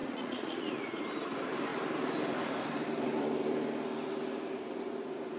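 Engine and road noise of a passing motor vehicle, a steady hum that swells to its loudest about three and a half seconds in and then slowly fades.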